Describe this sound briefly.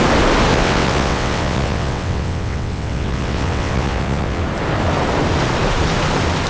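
Sea waves breaking on a beach.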